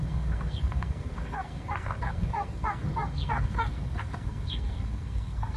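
Turkey calling: a faint series of about eight short, falling notes, roughly three a second, between about one and a half and four seconds in.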